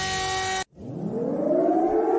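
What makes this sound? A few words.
siren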